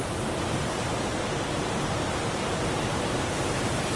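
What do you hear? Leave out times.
Steady rushing noise of wind and sea surf breaking on rocks, unbroken for the whole stretch.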